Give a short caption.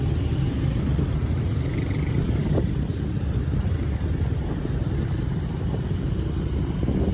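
Motorcycle engine running while riding in traffic, its note rising and falling with speed, over steady road noise.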